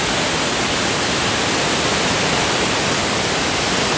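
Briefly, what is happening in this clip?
Steady rushing of a waterfall, water pouring over rocks and a wooden weir, an even hiss that does not change.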